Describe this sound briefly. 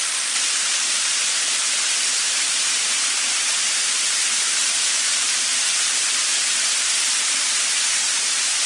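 Small waterfall splashing steadily, creek water falling in many thin streams over a mossy rock ledge onto the rocks below, a constant hissing rush with no change in level. The creek is running high after autumn rains.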